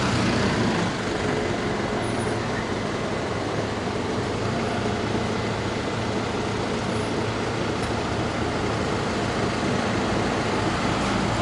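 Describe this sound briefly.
2013 Kawasaki Z1000's inline-four engine idling steadily through an LCI Parts aftermarket exhaust, with no revving.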